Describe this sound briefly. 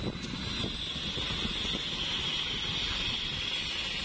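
Toyota dump truck's diesel engine running as the truck pulls away through mud.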